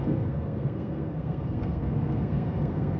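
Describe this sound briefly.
Bombardier CRJ700's rear-mounted GE CF34 turbofan engines at takeoff thrust, heard from the passenger cabin during the takeoff roll and lift-off.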